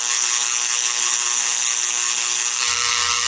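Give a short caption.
Dremel electric engraver buzzing steadily as its tip vibrates.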